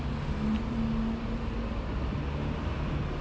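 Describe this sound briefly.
Road and traffic noise with a steady low rumble, heard from an electric unicycle being ridden along the road.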